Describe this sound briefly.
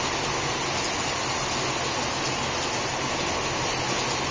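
Heavy downpour: a steady, even hiss of rain, with water pouring off the edge of a corrugated roof.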